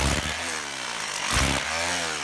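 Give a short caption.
Electric demolition hammer chiselling through asphalt and packed rubble. It starts abruptly and runs loud and continuously, its pitch rising and falling over and over as it bears down.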